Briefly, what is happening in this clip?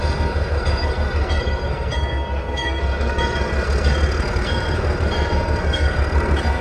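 ALCO S6 switcher's 900-horsepower turbocharged six-cylinder diesel working hard under heavy load, chugging steadily as it lugs a roughly 1,400-ton freight train up a grade at walking speed.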